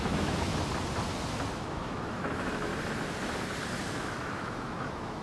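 Rough surf: a heavy wave breaks just after the start and washes out over a steady rushing noise.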